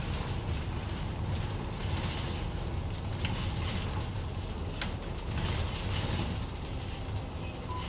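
Isuzu Erga Mio medium-size diesel bus running, heard from inside the cabin as a steady low engine and road rumble. Two short sharp clicks come about three and four and a half seconds in.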